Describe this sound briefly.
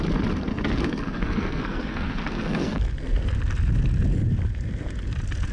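Wind rumbling and buffeting on the microphone of a mountain bike descending a dry dirt and rock trail, mixed with the tyres rolling over the dirt and occasional knocks from bumps.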